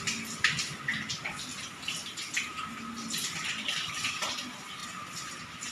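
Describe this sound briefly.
Black uPVC four-panel folding door being folded open by hand: scattered light clicks and knocks from the panels, hinges and track. They sound over a steady hiss.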